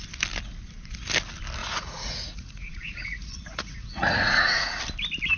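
A small knife scoring slashes into a whole red snapper, with scattered scraping and clicking cuts, then a louder crinkle of the plastic sheet about four seconds in as the fish is lifted and turned.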